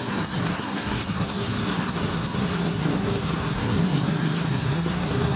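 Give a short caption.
Heavy rain pouring onto a waterlogged street, a dense, steady hiss.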